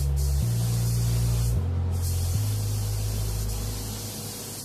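Gravity-feed paint spray gun hissing as it sprays paint onto a truck tailgate. The hiss breaks off briefly twice and stops just before the end.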